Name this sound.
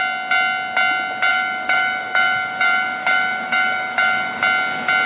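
train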